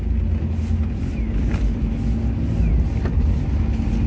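Low, steady car-cabin rumble of engine and road noise, with a faint steady hum and a few light clicks and squeaks.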